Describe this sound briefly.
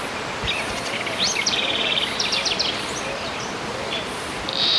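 Woodland bird calls.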